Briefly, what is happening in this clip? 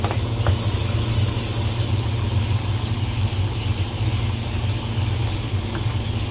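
Battered chicken pieces deep-frying in hot oil: a steady bubbling sizzle.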